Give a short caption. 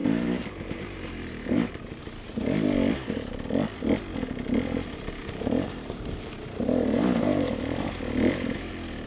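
Dirt bike engine revving up and down again and again as the throttle is worked while riding.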